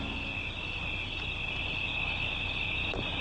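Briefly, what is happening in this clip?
Crickets chirping steadily.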